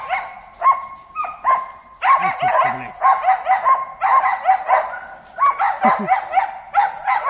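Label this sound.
dog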